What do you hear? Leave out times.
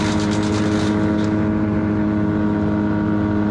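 Wood chipper's engine running steadily at high speed while brush is fed through it by hand, the cutter chewing branches into chips.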